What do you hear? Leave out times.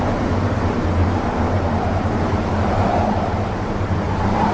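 A steady low hum with an even rushing noise above it, continuous and without sharp events.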